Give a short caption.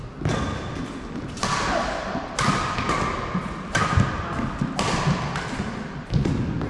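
Badminton rackets striking a shuttlecock back and forth in a rally.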